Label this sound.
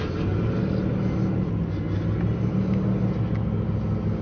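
engine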